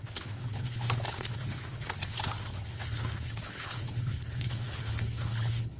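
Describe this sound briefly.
A dry sand-and-cement chunk crushed by hand: gritty crunching with many small crackles as grit and powder pour down into a tub with wet mud in the bottom. A steady low rumble runs underneath.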